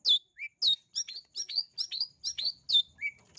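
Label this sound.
shrike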